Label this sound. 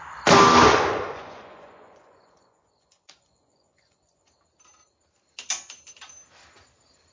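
revolver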